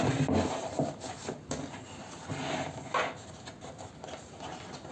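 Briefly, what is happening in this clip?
Paper pages of a paperback colouring book being turned and handled: a few short rustling swishes, the first the loudest, with soft paper handling in between.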